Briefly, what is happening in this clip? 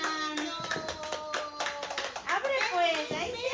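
Hand clapping in quick strokes, mixed with excited, high-pitched voices calling out and holding long drawn-out notes.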